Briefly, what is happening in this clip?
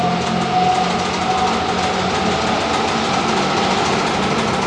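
An Athens Metro Line 1 electric train running along the track, heard from inside the carriage: a steady rumble.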